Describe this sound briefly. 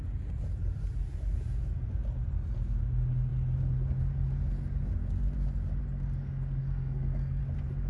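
Steady low rumble of a car driving on a wet, snowy road, with engine hum and tyre noise heard from inside the cabin.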